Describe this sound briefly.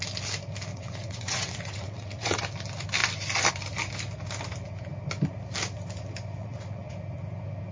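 Scattered clicks, taps and crinkles of a trading-card box and its foil-wrapped pack being opened and handled, over a steady low hum.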